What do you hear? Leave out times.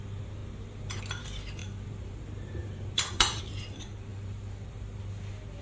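Metal spoon clinking against a small bowl in a few short bursts of clinks, as marinade is scooped up and spooned over a raw stuffed chicken.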